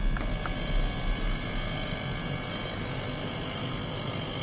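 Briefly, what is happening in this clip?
Small ultrasonic cleaning bath running with a steady hum and several steady high tones that change a few times.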